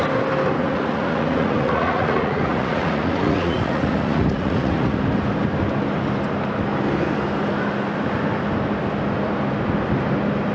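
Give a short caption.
Volvo EC 700 B high-reach demolition excavator working, its Volvo D16E diesel engine and hydraulics running steadily under load, with a steady hum over a continuous noisy drone.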